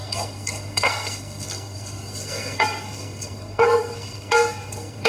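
A wooden spatula knocking and scraping against a frying pan as dry-toasted coconut is pushed out into a mixing bowl, in a few separate knocks.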